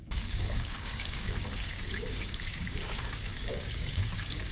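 Coated cobia fillets frying in hot oil in a pan, a steady crackling sizzle that starts abruptly just under half a second in.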